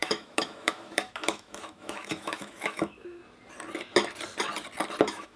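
Metal spoons clinking and scraping irregularly against bowls as fluffy slime is stirred. The mixture is still sticky, and the stirring works it loose from the bowl sides.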